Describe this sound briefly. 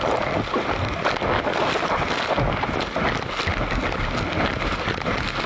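Water rushing and splashing in a fast-moving craft's wake, with wind buffeting the microphone.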